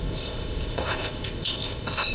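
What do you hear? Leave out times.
Eating lobster by hand at a table: scattered small clicks and taps of shell and ceramic dishes.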